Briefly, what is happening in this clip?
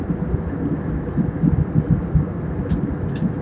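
Steady rumble of an airliner's jet engines and airflow heard inside the passenger cabin in flight, with a faint steady hum and a few light clicks.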